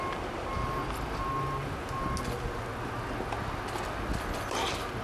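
Tennis stadium background noise, a steady low rumble with a faint intermittent beeping tone in the first half, then two sharp tennis ball impacts about two-thirds of a second apart near the end.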